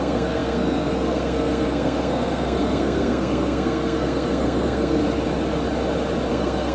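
Airbrush paint booth's exhaust fan running steadily, a constant whooshing noise with a steady hum tone.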